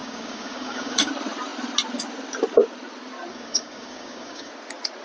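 Small screwdriver clicking and scraping against the tight screws that hold the amplifier ICs to the heat sink, in scattered sharp metallic clicks with a heavier knock about two and a half seconds in.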